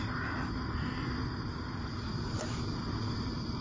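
Steady hiss of a canister camping gas stove burning under a pot of water, with a single sharp click about two and a half seconds in.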